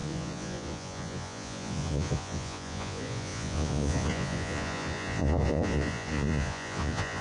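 Wind buffeting the microphone, an uneven low rumble that swells into a strong gust about five and a half seconds in, with faint voices behind it.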